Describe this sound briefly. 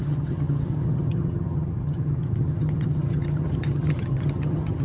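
Toyota Celsior's V8 engine and aftermarket Three Cats exhaust heard from inside the cabin while driving.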